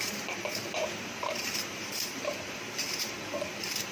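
Small kitchen knife cutting a tomato held in the hand, with faint irregular clicks and soft squishes as the blade goes through and pieces drop into a steel mixer-grinder jar.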